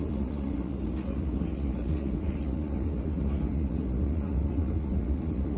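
Passenger train in motion heard from inside the carriage: a steady low running rumble, with a brief light tick about two and a half seconds in.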